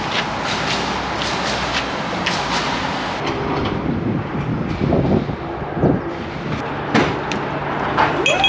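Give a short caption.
Ratchet straps on a flatbed trailer load being worked by hand: irregular clicks, clanks and knocks from the metal ratchet buckles and loose webbing.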